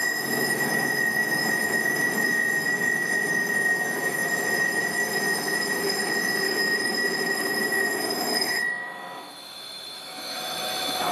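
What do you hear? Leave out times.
Bridge saw spindle driving a Lupato chiselling tool across a wet marble slab: a steady high-pitched whine over a grinding rasp as it textures the stone.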